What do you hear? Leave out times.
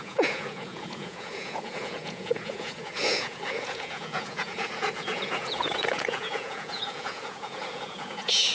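Beauceron dogs panting hard during rough play.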